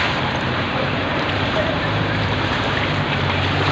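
Floodwater sloshing and splashing as someone wades through it, over the steady low hum of an idling truck engine.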